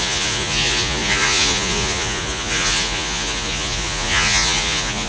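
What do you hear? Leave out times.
Thick onion masala sizzling in a nonstick kadai while a wooden spatula stirs boiled eggs through it.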